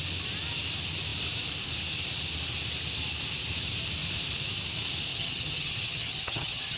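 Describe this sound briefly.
Insect chorus.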